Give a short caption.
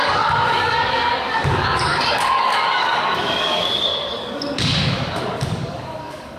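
Volleyball impacts echoing in a gymnasium during a rally: a few sharp hits.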